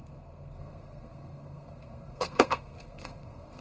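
Small hard objects clicking and knocking as makeup items are rummaged through, a quick cluster of sharp clicks about two and a half seconds in, over a steady low hum.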